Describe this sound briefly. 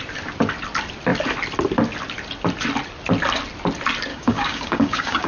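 Flat wooden paddle stirring lye (caustic soda) solution in a plastic bucket: liquid sloshing with a dense, irregular run of knocks and scrapes as the paddle hits the bucket's sides, the stirring that dissolves the lye and cools the solution before the oil goes in.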